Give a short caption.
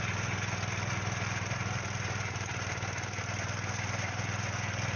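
Mini tiller's small petrol engine running under load while its rotary tines churn hard, previously untilled soil. A steady engine hum whose pitch shifts a few times, over a dense grinding noise.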